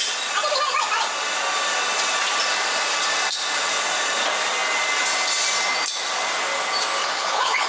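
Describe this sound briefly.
Steel pipe being fitted up and MIG welded: metal clinks and knocks on the pipe and pipe stands, with stretches of welding-arc crackle.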